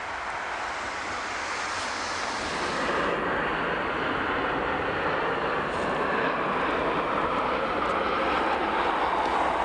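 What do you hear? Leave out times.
Jet engine noise from Airbus A320-family airliners.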